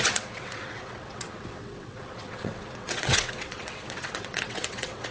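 Plastic zip bags of small round resin diamond-painting drills being handled: the bags crinkle and the drills click and shift inside them in quick, irregular clusters, sparse at first and busier in the second half.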